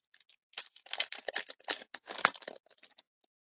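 Stiff plastic packaging of a sealed die set being handled: a quick run of small crinkles and clicks, stopping shortly before the end.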